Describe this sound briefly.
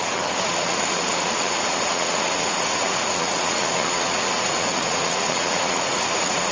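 Heavy tropical rain pouring steadily onto broad leaves and the ground.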